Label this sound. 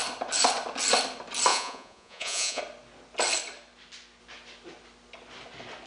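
ratchet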